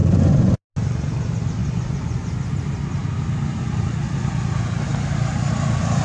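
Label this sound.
traffic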